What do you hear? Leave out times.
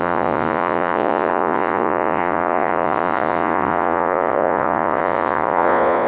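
Boeing 757-200F freighter's turbofan engines on low final approach.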